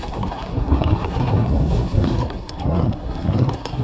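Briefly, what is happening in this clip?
Mountain bike ridden fast down a dirt trail: tyres rumbling over the ground and the bike knocking and rattling over bumps in an uneven, thudding rhythm, with wind on the microphone.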